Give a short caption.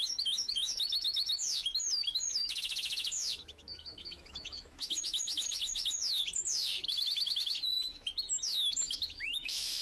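European goldfinch singing loud and close.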